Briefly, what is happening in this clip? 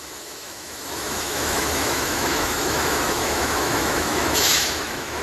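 Burmeister & Wain (MAN) slow-speed two-stroke marine diesel main engine running in its engine room: a loud, steady machinery din with a constant high whine.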